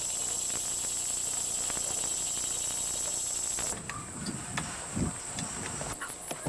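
Outdoor insect chorus: a steady high buzz for the first half, dropping away at a cut. After it come a few short knocks and thumps, and a brief pitched call near the end.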